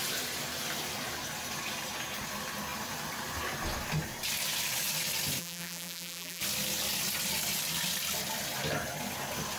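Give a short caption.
Water running steadily into a bathtub while a dog is being rinsed.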